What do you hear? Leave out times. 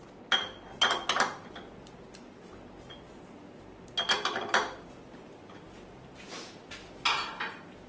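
Metal lathe chuck parts being handled and fitted.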